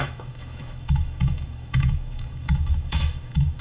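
Typing on a computer keyboard: a handful of separate keystrokes at uneven spacing as a short command is entered.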